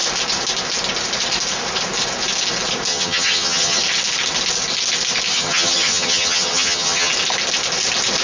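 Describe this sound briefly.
Hurricane rain pouring hard and splashing on the ground, a dense steady hiss driven by strong wind.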